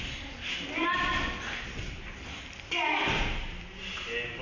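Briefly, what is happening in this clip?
Bare feet landing with heavy thuds on a hollow wooden stage as two taekwondo students do tuck jumps, the impacts ringing in a large hall.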